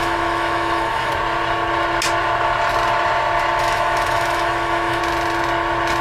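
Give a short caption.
Home-built generator running with a steady hum made of several held tones.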